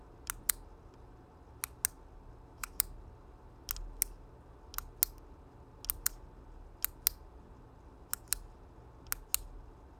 Sound effects > Objects / House appliances
MECHClik-Blue Snowball Microphone, CU Light Switch, Button Nicholas Judy TDC
A light switch button click.